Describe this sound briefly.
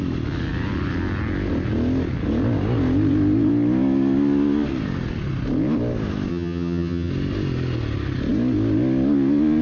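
Dirt bike engine heard from the rider's onboard camera while lapping a motocross track under hard throttle.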